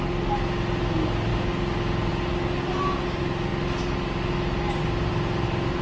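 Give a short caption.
Steady low mechanical drone of a running machine, with a constant hum tone.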